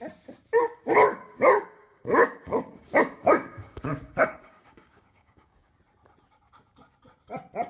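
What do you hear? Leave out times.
Basset hound barking and huffing in play at a parrot.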